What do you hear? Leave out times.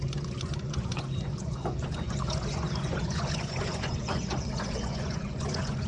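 Water trickling and lapping against the hull of an aluminium boat on the lake, in many small irregular splashes, over a steady low rumble.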